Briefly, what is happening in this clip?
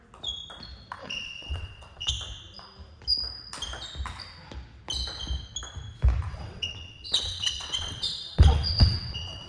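Table tennis rallies: the plastic ball clicking quickly off the rubber bats and the table, and sports shoes squeaking in short high chirps on the hall floor.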